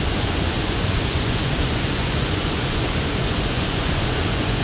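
Steady rushing roar of water pouring through a dam spillway's open flood gates and churning around a small boat, with low wind buffeting on the microphone.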